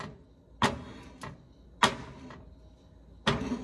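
Wooden spoon stirring thick pasta sauce in a deep nonstick skillet and knocking against the pan, several sharp knocks about a second apart.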